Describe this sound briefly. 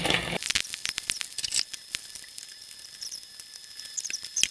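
Chicken skin frying in hot oil in a stainless steel pan.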